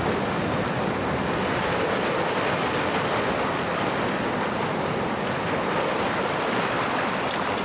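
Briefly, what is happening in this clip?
Ocean surf washing in over a flat rock shelf and among boulders: a continuous wash that swells several times as waves break and run in.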